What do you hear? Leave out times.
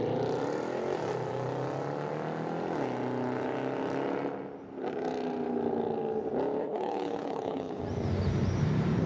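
Mercedes-Benz C63 AMG's 6.2-litre V8 running loud as the car drives by, its pitch climbing under acceleration and dropping back at shifts or lift-off several times.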